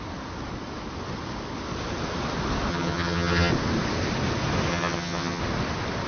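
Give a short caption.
Surf breaking on rocks: a continuous rush of churning water and spray.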